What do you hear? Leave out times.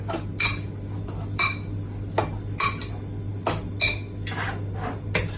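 Metal spoon clinking and scraping against a stainless steel pan and a bowl.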